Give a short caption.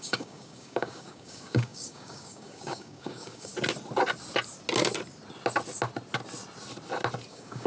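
White plastic uPVC window glazing beads being handled and wiped clean with a cloth: irregular light clicks and knocks of plastic, with short rubbing and scraping sounds.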